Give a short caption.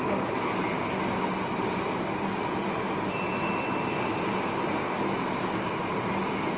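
Train running, heard from inside the driver's cab.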